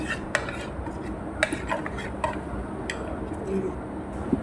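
A spoon scraping and clinking against a small bowl as blended spice paste is scraped out onto raw chicken in a saucepan: a scatter of light, irregular clinks and taps.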